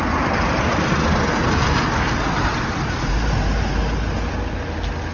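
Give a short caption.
A road vehicle passing along a city street.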